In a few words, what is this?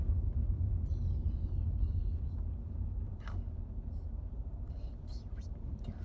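car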